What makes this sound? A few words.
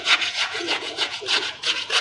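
trowel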